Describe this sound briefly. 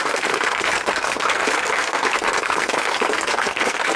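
Large crowd applauding with dense, steady clapping, in three separate takes that each fade out.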